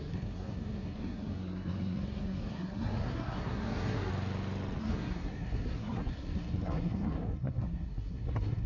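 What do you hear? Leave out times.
Hayter Pro 41 petrol walk-behind lawn mower running steadily while cutting grass, its engine note holding with small shifts in pitch.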